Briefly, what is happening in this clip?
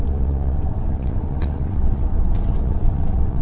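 Inside the cab of a pickup truck on the move: steady low rumble of engine and road noise.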